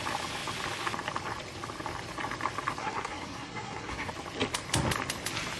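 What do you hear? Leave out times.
Tuna, kimchi and vegetables sizzling in a nonstick wok while being stirred with a silicone spatula.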